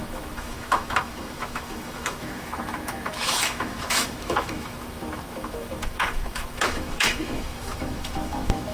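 Scattered, irregular sharp metallic clicks and clinks of hand tools and parts being handled at the front of a car's engine bay, the loudest few about five and a half to seven and a half seconds in.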